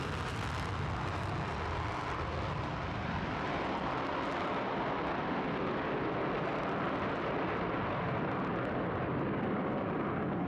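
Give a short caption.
Loud, steady jet-engine noise from Su-35S fighters taking off and climbing away in formation.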